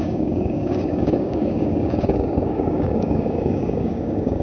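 Propane burner firing into a small steel-pot melting furnace, a steady low roar.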